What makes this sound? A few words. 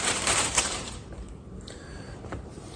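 plastic bag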